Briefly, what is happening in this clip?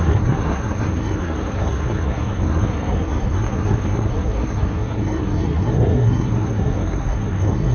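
A steady, pulsing high-pitched drone of insects chirping, over a constant low rumble.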